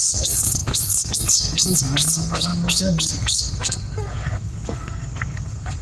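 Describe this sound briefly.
Baby macaque's high, shrill distress squeals.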